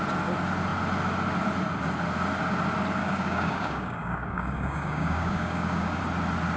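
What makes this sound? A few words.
wheel loader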